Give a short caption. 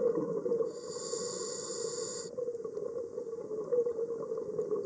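Scuba diver breathing through a regulator, heard through an underwater camera housing.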